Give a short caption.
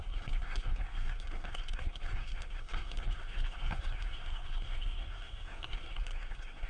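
Mountain bike riding down a rocky dirt singletrack: tyres crunching over gravel and stones and the bike rattling with frequent sharp knocks, over a low rumble of wind on the camera microphone.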